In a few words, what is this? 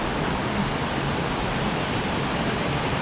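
waterfall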